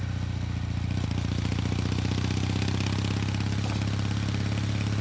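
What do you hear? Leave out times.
Kawasaki W800 Street's air-cooled parallel-twin engine running while riding. Its note shifts and briefly breaks several times, over a steady rushing noise.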